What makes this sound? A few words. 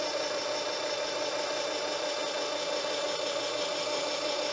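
electric shredder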